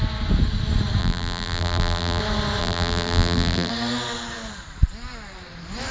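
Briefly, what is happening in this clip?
MJX Bugs 3 quadcopter's brushless motors and propellers whining.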